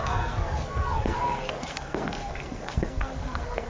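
Players' voices calling across a field hockey pitch, with three sharp cracks about a second apart, typical of hockey sticks striking the ball; the first two are the loudest.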